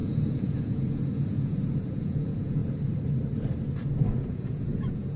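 Low, steady rumble of a car's engine and tyres heard from inside the cabin while driving slowly, with a faint high steady whine above it.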